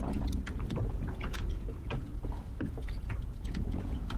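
Small fishing boat on the water, with a low steady rumble of water and wind around the hull. Scattered light clicks and knocks come from rod and tackle handling as a fish is landed, with one sharp knock a little before three seconds in.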